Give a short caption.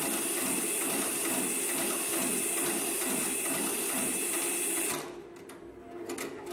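HIGHTEX 733 programmable bar tacker running its stitch cycle through a braided rope: a fast, steady, rhythmic stitching.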